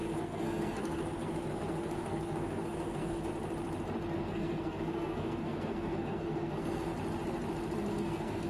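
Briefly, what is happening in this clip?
TEM18DM shunting diesel locomotive idling while standing, a steady engine drone with a constant hum over it.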